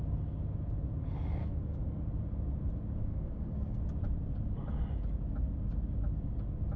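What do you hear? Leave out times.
Inside a DAF XF 530 truck cab: the diesel engine runs steadily on a mountain descent.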